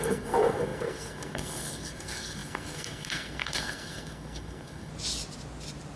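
A sheet of 18 cm square origami paper being folded by hand: soft rustling and sliding of the paper, then two sharp, crisp clicks a little under three and a half seconds in as a crease is pressed flat, and a last brief rustle near the end.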